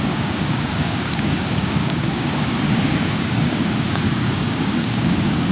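Steady rain and wind noise, with a few faint drop-like ticks, that cuts off abruptly near the end.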